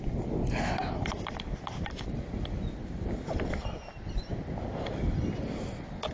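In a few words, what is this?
footsteps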